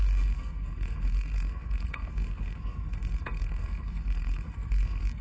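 ATV engine idling at a standstill, settling from a louder run to a steady low rumble about half a second in. Two sharp clicks come in the middle, and a brief thump near the end.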